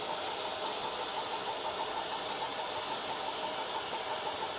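USATC S160 2-8-0 steam locomotive standing in steam, ready to depart, giving off a steady hiss with a fast, even pulsing. Heavy rain falls throughout.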